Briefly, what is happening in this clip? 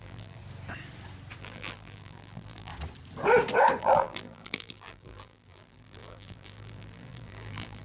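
Leonberger dogs barking during rough play, in several short bursts of barks with quieter pauses between them.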